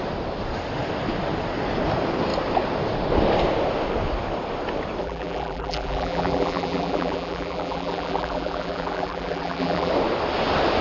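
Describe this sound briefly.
Sea waves washing onto the shore, rising and falling in slow surges, with wind noise on the microphone.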